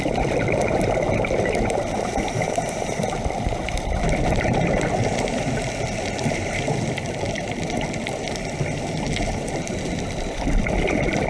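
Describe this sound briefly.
Underwater sound of a scuba diver breathing through a regulator.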